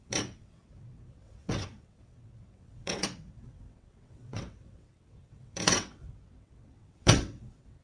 Sound effects > Objects / House appliances
picking up putting down pencil
Recordings of repeatedly picking up and putting down a wooden pencil off of and onto a hard tabletop.